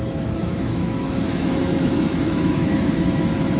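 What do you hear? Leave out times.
Industrial machinery running steadily.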